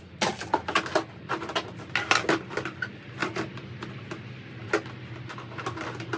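Plastic body panels on a small quad being handled and fitted, giving quick irregular clicks and knocks as the fenders snap and rattle against the frame.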